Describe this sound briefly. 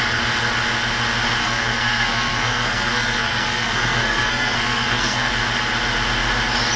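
The JJRC X1 quadcopter's four brushless motors, just armed, spin propellers at idle on the ground: a steady whine with several tones at once.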